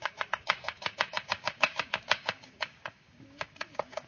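Knife chopping small onions (shallots) on a wooden chopping board: quick, regular knocks of the blade on the board, about five a second, with a short pause near three seconds in before a few more cuts.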